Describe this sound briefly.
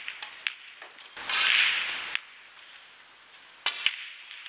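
Sharp clicks of snooker balls: single clicks early on.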